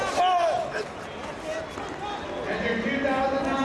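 Human voices shouting, with the echo of a large hall. Short yells come in the first second, then a long drawn-out call starts about three seconds in.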